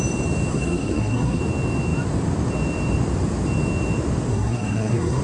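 Outdoor background: a steady low rumble, with a thin high-pitched tone that sounds continuously at first, then beeps about once a second from about two seconds in.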